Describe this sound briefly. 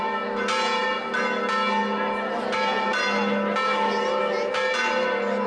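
Church bells ringing continuously, struck over and over in quick, even succession with their tones hanging on between strokes: festive pealing.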